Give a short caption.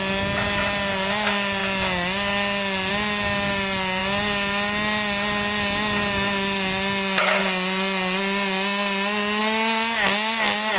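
Two-stroke chainsaw running at high revs, cutting into the tree.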